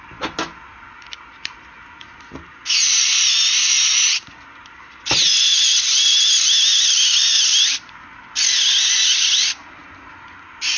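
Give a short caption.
JIGUOOR cordless electric screwdriver's small motor whining in about ten short bursts, switched on and off by its button.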